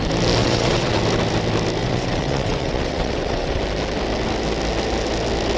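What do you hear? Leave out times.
Sport bike engine running at speed, its revs rising and falling several times as it rides through the bends, over a constant rush of wind and road noise.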